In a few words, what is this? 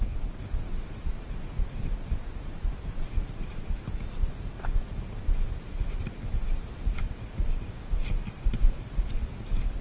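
footsteps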